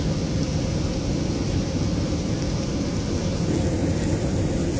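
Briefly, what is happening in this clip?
Steady road noise inside a moving car on a wet highway: a low rumble of engine and tyres on wet road, with a faint hum that shifts in pitch now and then.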